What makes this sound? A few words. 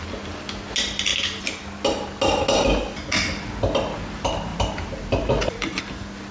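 hand tools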